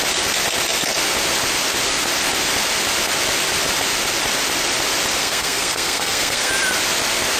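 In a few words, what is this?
keyboard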